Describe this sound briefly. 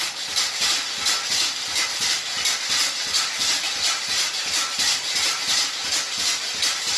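Motor-driven chilli pounding machine running.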